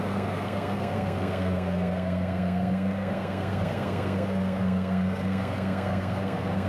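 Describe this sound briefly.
Kubota DC-70G rice combine harvester's diesel engine running steadily under load while the machine cuts and threshes rice in soft, sticky mud.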